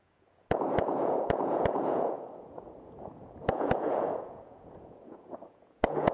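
Eight pistol shots fired in quick succession on a USPSA stage: a string of four starting about half a second in, a pair near the middle and another pair near the end, each group followed by ringing echo.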